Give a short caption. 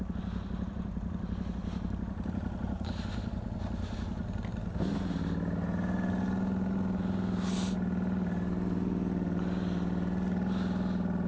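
ATV engine running as the quad drives through snow.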